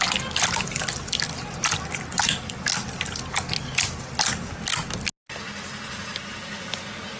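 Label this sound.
slime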